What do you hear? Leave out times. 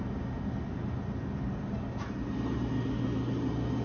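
Steady low mechanical hum of ice cream shop refrigeration machinery running, with a few fixed low tones and no change in level.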